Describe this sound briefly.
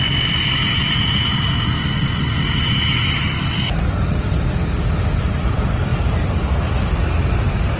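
Loud, steady low rumble of pickup trucks running, with a steady high whine over the first part.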